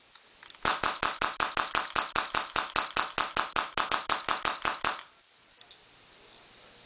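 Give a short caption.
Shocker paintball marker firing: one single shot.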